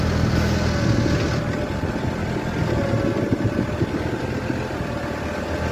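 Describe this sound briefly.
A work vehicle's engine running steadily, heard from inside its open cab.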